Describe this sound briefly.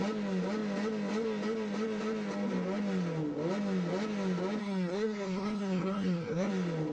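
Race car engine heard from inside the cockpit, running hard throughout.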